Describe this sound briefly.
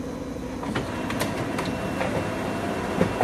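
Lexmark CX921 colour laser multifunction printer running a two-sided (duplex) copy.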